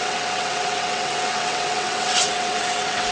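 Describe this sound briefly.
Steady background hum with a constant high-pitched tone over an even hiss.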